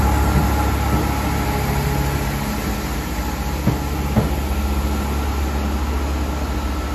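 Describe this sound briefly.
Class 165 diesel multiple unit pulling out under power.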